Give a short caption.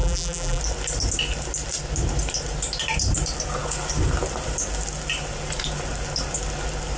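Onion bhajia batter deep-frying in a pot of hot oil: a steady sizzle with frequent sharp crackles and pops as the batter cooks.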